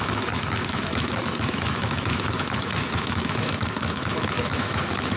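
Two basketballs power-dribbled at the same time on a hardwood gym floor: a rapid, steady run of hard bounces.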